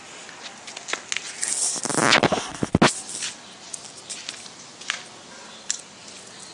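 Phone handling noise: a loud rustling scrape on the microphone about two seconds in, ending in a couple of sharp knocks, with scattered light taps and clicks before and after.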